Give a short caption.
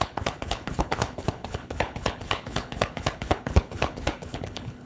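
A tarot deck being shuffled overhand, cards clicking and slapping against each other in a fast patter.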